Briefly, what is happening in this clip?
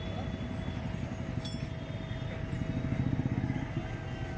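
Diesel engine of a JCB backhoe loader running steadily, with a constant high tone over its rumble and a handful of short metallic clinks.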